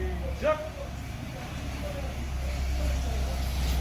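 A short shouted start command, "sijak" (Korean for "begin"), less than a second in, over a steady low rumble of a motor vehicle engine.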